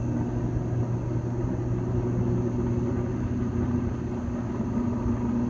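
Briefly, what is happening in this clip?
Distant electrical substation fire: a steady low rumble with a steady low hum in it, from the burning substation's ongoing electrical arc.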